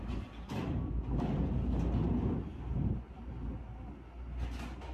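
Heavy cargo truck's diesel engine running low as it rolls slowly up a steel ferry ramp, with sharp clanks and rattles as the wheels cross the ramp's metal plates.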